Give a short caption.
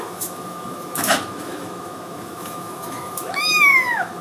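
Kitten meowing repeatedly, about seven high meows that rise and fall in pitch, crying to be let out of its pen.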